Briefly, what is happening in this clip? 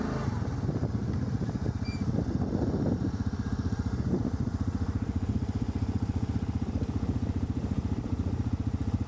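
Quad ATV engine idling steadily.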